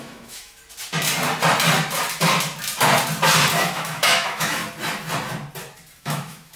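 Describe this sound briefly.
Sheet steel knocking and clanking as a bent steel strip is fitted against a welded steel motorcycle gas tank shell: an irregular run of sharp metallic knocks.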